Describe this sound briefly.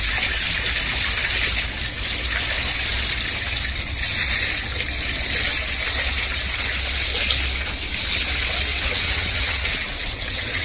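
Steady close water sounds, lapping and trickling, with a low rumble underneath.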